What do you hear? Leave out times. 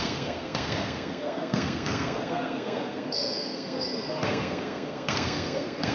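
Basketball game sounds in a large gym hall: a ball bouncing on the hardwood floor, footfalls and short high sneaker squeaks, and players' voices calling out, all echoing in the hall.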